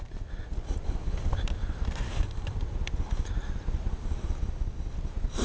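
Steady low rumble of wind and handling noise on a handheld camera's microphone while walking through grass, with a few short breathy rushes, the loudest near the end.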